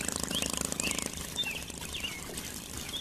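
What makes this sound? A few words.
water pump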